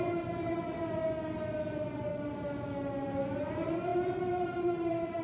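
EOT crane hoist drive running the hook down, a loud steady whine that sags in pitch and climbs again about three and a half seconds in. The hoist keeps running because the rotary limit switch has not yet cut it off.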